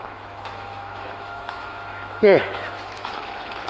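Steady low background hum with a few faint ticks. A man says one short "yeah" about two and a half seconds in.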